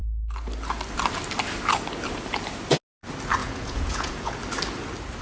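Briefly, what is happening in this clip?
Border Collie puppy chewing a raw carrot.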